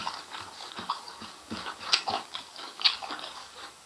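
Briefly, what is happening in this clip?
Close-miked mouth sounds of a person eating spicy intestines and rice by hand: wet chewing, smacking and clicking.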